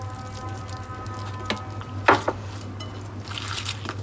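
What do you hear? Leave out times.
Crispy batter-fried shrimp being tossed by a gloved hand with a soft salted egg yolk coating in a glass dish: irregular rustling and squelching.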